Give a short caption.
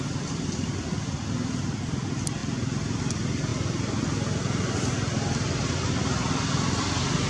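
Steady low rumble with an even hiss, unchanging throughout, with no distinct events in front of it.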